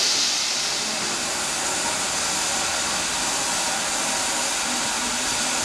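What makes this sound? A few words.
steam locomotive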